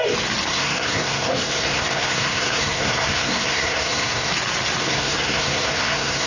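Steady hiss of a small waterfall pouring and splashing onto two people standing beneath it and onto the rock. A short voice call sounds right at the start.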